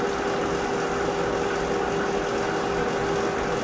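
Steady background hum with a constant mid-pitched tone over a faint hiss.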